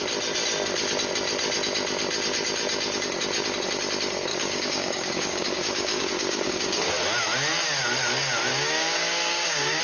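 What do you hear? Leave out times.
Stihl MS 170 chainsaw's small two-stroke engine running steadily.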